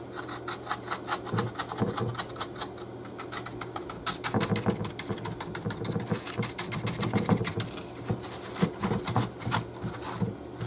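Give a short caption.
Paper towel dabbing and rustling against a painted foam sculpture: clusters of quick soft taps and crinkling.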